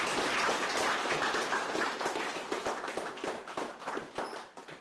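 Audience applauding, a dense clapping at first that thins to scattered claps and dies away near the end.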